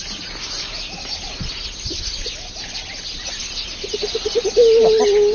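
A chicken gives a quick run of clucks about three and a half seconds in that runs straight into one long drawn-out call, the loudest sound here. Small birds chirp faintly in the background.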